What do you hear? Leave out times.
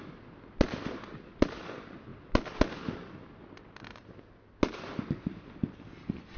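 Aerial fireworks bursting: about a dozen sharp bangs at irregular intervals, each trailing off in a fading echo.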